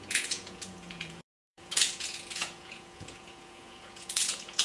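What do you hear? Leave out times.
Cooked king crab leg shells cracking and snapping as they are broken open by hand, in irregular sharp cracks and crunches, over a faint steady hum.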